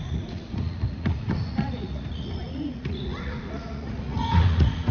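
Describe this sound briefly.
Balls bouncing on a wooden gym floor, irregular thuds echoing around a large hall.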